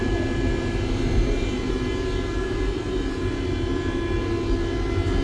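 Steady hum and low rumble of a Lastochka (Siemens Desiro RUS) electric train under way, with a continuous electrical whine of several steady tones, heard inside the train's toilet cubicle.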